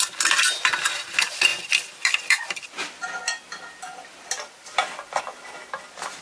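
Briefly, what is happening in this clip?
Small metal parts of a restored toy dump truck and trailer clinking and clicking as they are handled and fitted together. Many light taps and clicks.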